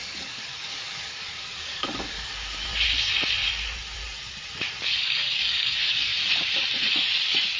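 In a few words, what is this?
frying vegetables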